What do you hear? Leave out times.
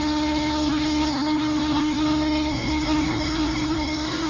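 Antonov An-2's electric inertia starter winding up: a steady whine that rises slowly in pitch.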